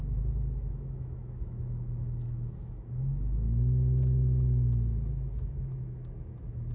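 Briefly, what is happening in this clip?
Car engine heard from inside the cabin as the car pulls away and accelerates, rising in pitch, holding.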